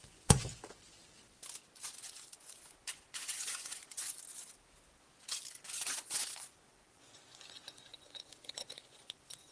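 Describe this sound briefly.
Handling noises on a workbench.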